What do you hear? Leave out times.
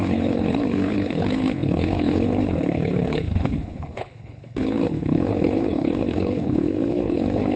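Dirt bike engine running under changing throttle as the bike is ridden along a muddy trail, its note rising and falling.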